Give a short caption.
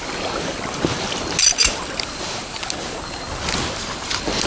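Shallow river running over a stony bed, a steady rippling hiss.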